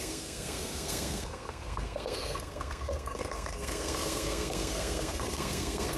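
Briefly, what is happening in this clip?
Steel spoon stirring and pressing tomato purée through a metal mesh strainer: wet sloshing of thick liquid with scattered small scrapes and taps of metal on the mesh.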